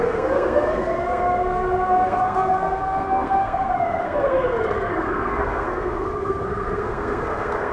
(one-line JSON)
{"title": "Den Haag, Valkenboslaan 250, Sirens test", "date": "2011-02-07 12:00:00", "latitude": "52.07", "longitude": "4.28", "timezone": "Europe/Amsterdam"}